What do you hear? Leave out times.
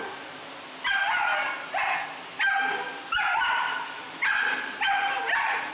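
Rough collie puppy barking repeatedly in high, shrill yapping barks, often in quick pairs, at a vacuum cleaner nozzle.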